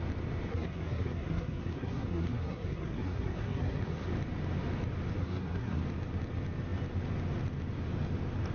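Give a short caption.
A small cargo ship's engines run as a steady low rumble while the ship moves slowly in to dock.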